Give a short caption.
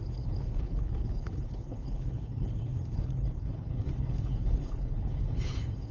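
Steady low rumble of a car driving, heard from inside the cabin.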